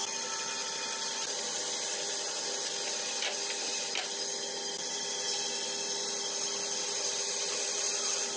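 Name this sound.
circular saw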